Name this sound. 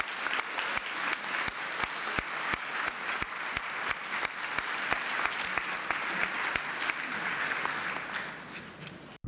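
applause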